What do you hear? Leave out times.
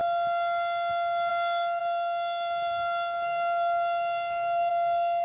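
Noontime city siren sounding the midday hour.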